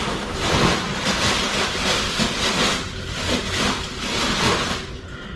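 Packaging rustling and crinkling in an irregular run of short scratchy strokes as the shoes are unpacked by hand; it dies away a little past four and a half seconds in.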